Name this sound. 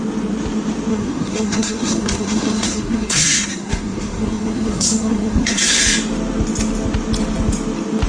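sheet metal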